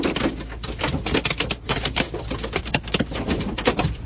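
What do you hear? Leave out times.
Hail hitting a car's windshield and roof, heard from inside the cabin: a dense, irregular rattle of hard clicks over a low steady hum.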